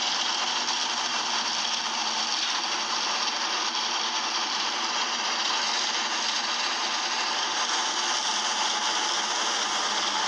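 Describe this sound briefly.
Moving single-deck bus heard from inside the passenger saloon: a steady, rasping mechanical running noise from the engine and drivetrain, with a faint held whine, at an even level throughout.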